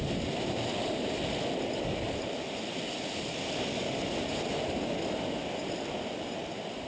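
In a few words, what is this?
ocean waves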